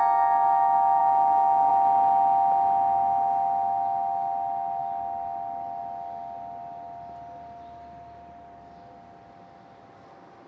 Pl. de la Mairie, Aix-Noulette, France - carillon de Aix Noulettes
Aix Noulettes (Pas-de-Calais)
Carillon - place de la mairie
Suite de ritournelles automatisées programmées depuis la mairie